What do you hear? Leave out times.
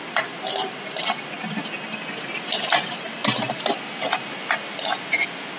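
Computer mouse clicking, about twenty sharp, irregular clicks, some in quick pairs like double-clicks.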